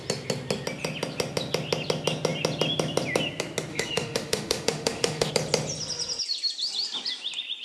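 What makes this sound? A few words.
hammer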